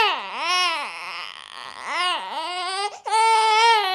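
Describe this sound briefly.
A baby whining: after a brief pause, a run of short rising-and-falling whimpering cries.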